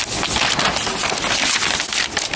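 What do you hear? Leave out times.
A folded paper map and brochure being unfolded and handled close to the microphone: a continuous crinkling rustle full of small crackles.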